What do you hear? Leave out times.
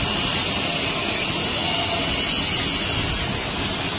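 Yarn and a needle being drawn through jute cloth during cross-stitch, a faint rustle over a steady hiss.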